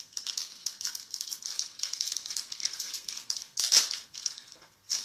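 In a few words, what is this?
foil wrapper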